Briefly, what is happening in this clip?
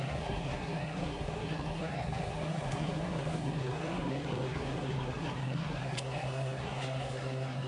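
Steady low hum and running noise inside a moving cable-car gondola cabin.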